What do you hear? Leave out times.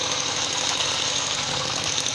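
Circular-saw sawmill running steadily while ripping a teak log lengthwise.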